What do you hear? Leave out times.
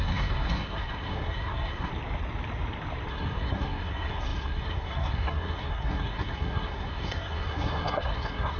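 Shallow water trickling over rocks in a small stream, with small splashing sounds as a hand reaches into the water to pick snails off the wet rock.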